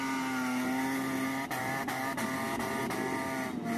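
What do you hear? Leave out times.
Nissan Patrol 4WD engine revving hard and held at high revs while climbing a steep rutted track.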